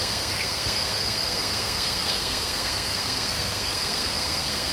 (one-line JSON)
{"title": "Taomi Ln., Puli Township, Taiwan - Birds singing", "date": "2015-09-04 06:31:00", "description": "Early morning, Bird calls\nZoom H2n MS+XY", "latitude": "23.94", "longitude": "120.94", "altitude": "455", "timezone": "Asia/Taipei"}